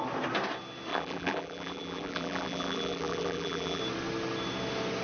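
Volvo crawler excavator running, with the quick fit's unlock warning buzzer beeping about once a second to signal that the attachment is unlocked. A few sharp metal knocks in the first second and a half as the quick fit hooks come off the bucket pin, and a steady hydraulic tone rises over the engine from about halfway through.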